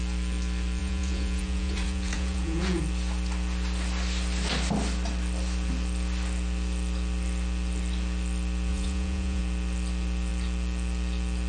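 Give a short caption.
Steady electrical mains hum running underneath throughout. A few brief sharp sounds rise above it.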